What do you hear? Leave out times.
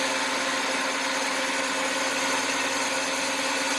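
SIP Hydroptic 8 jig borer running, its spindle turning the boring bar through a cylinder of an AMC/Jeep 258 cast-iron engine block: a steady machine hum with many even tones.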